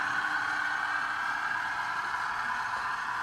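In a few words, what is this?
model locomotive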